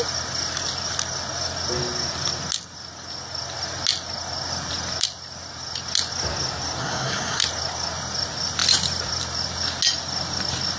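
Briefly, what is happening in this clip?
Hoof nippers snapping through a horse's hind hoof wall during a trim.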